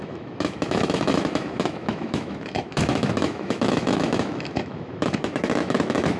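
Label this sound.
fireworks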